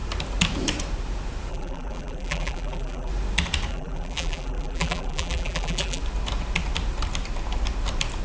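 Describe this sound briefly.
Computer keyboard typing: irregular runs of keystroke clicks as a terminal command is typed, over a steady low hum.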